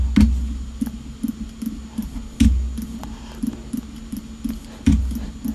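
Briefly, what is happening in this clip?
Computer mouse clicks and keyboard taps while filling in a web form.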